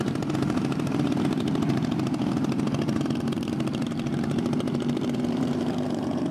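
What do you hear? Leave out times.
Twin propeller engines of a large radio-controlled scale OV-1 Mohawk model running loud and rough.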